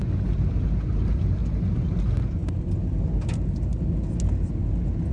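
Car driving on a rough gravel road: a steady, loud low rumble of tyres and engine, with a few faint ticks scattered through it.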